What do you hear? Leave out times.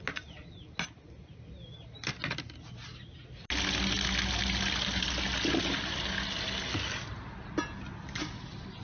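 A knife chopping green onions on a bamboo cutting board, a handful of sharp separate strokes.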